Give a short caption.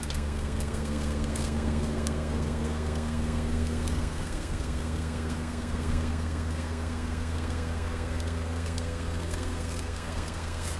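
Toyota Celica All-Trac's turbocharged four-cylinder engine heard from inside the cabin at speed on track.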